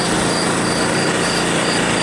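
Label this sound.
cricket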